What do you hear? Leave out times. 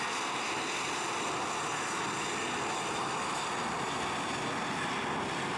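Airbus A320 jet engines running at high power as the airliner rolls along the runway, a loud steady roar with a whine on top.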